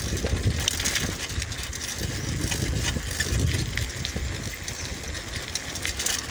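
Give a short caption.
Wind buffeting the microphone while riding a bicycle, an uneven low rumble that swells and fades, with a few sharp clicks.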